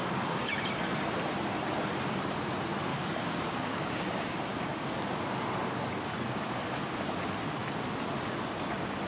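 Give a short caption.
Outdoor ambience of insects buzzing in a steady high drone over a continuous background noise.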